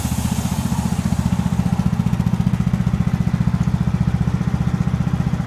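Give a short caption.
Norwood portable band sawmill running, its blade cutting through a black walnut log with a dense hiss over the engine.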